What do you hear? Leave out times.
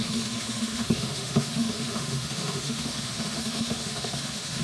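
Kitchen faucet running steadily into a stainless steel sink, the stream breaking over a snow crab cluster and hands as it is rinsed, with a few small clicks and knocks.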